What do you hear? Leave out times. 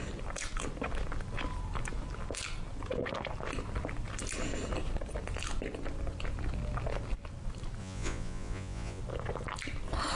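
A person biting and chewing crisp, crumbly food with a mouth full, the crunching coming in irregular crackly bites throughout.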